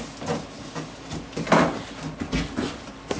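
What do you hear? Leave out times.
Cardboard flaps of a large shipping box being lifted and pulled open by hand: scattered scrapes, rustles and dull knocks.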